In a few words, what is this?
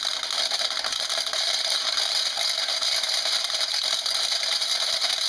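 garbage disposal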